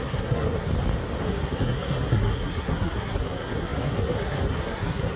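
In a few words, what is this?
wind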